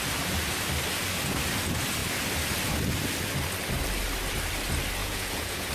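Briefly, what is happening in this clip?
Hailstorm: heavy rain mixed with hail pelting a paved yard in a dense, steady hiss.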